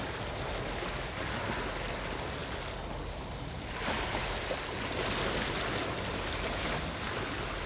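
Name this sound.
waves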